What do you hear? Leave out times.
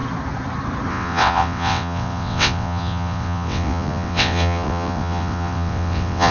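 Glued-up wooden box slices handled on a wooden workbench while being wrapped with painter's tape: a few separate light taps and clicks of wood on wood and on the bench, over a low steady hum.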